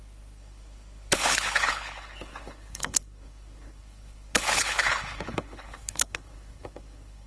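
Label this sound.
rifle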